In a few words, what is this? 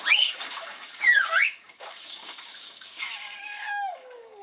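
water splashing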